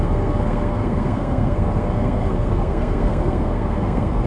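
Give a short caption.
Steady road and engine noise of a moving car, picked up by a dashcam inside the cabin.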